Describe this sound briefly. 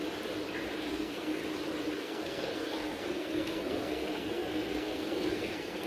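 Aquarium water circulation running steadily: an even trickle of moving water with a constant low hum underneath.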